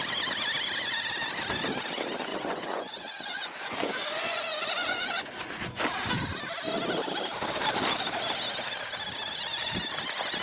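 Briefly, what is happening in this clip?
Battery-powered Monster Jam Grave Digger RC monster truck driving over dirt: its electric motor and gears whine, the pitch rising and falling with the throttle. A few knocks come as the big tyres bump over the ground.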